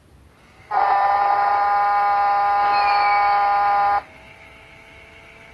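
Sing & Snore Ernie plush toy in its sleep mode, giving a steady buzz for about three seconds. The buzz starts about a second in and cuts off abruptly.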